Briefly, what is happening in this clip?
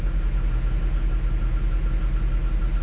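Hino medium-duty truck's diesel engine idling steadily with an even, rapid throb, heard from inside the cab.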